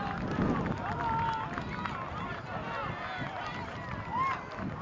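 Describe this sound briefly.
A crowd of spectators shouting and cheering runners on, many voices yelling over one another at once.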